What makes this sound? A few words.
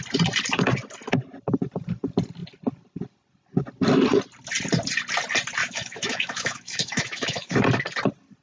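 fountain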